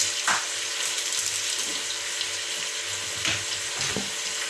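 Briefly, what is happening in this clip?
Sliced bitter gourd (ampalaya) and prawns sizzling in a pot.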